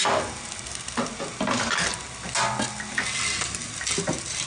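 Long metal tongs clacking and scraping against a pizza stone as a pizza is gripped and shifted, several sharp clicks over a steady sizzling hiss.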